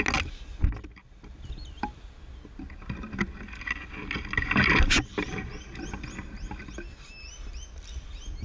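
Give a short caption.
A tree climber's rope gear working during an SRT ascent.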